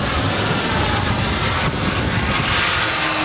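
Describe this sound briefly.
Large-scale radio-controlled warbird models flying, their engines running continuously.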